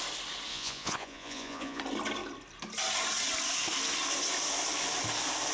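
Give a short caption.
Commercial toilet with a flushometer valve flushing.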